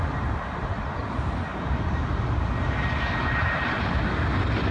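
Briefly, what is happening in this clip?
Jet airliner on final approach, an Airbus A320-family twinjet.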